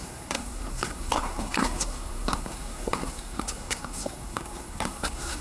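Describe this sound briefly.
Tennis ball being hit against a practice wall.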